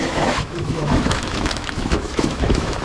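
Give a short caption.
Several people hurrying on foot through a stone tunnel: a steady run of footsteps, scuffs and rustling clothes and gear, with faint voices here and there.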